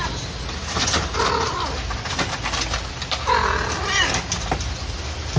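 A cat meowing softly, three short calls a second or two apart, with a sharp knock near the end.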